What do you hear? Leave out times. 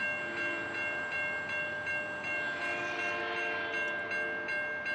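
Railroad grade-crossing bell ringing steadily as the gate arm lowers, while an approaching SunRail commuter locomotive sounds its two-note horn in separate blasts.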